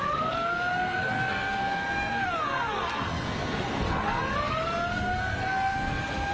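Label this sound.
warning siren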